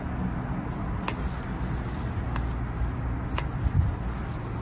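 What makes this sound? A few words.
scissors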